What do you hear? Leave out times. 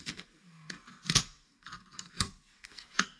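Irregular plastic and metal clicks and taps of a small screwdriver working the terminal screws of an old wall thermostat's base while its wires are handled, with a few louder knocks.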